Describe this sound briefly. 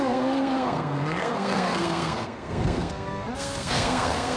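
Ford Fiesta rally car engine revving hard, its pitch sweeping up and down again and again through gear changes, while the tyres squeal and skid as the car slides through corners.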